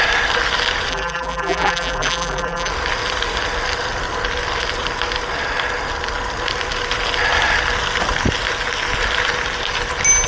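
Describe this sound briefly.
A bicycle being ridden along a trail: steady tyre and riding noise with wind rumble on the microphone, under a faint steady hum.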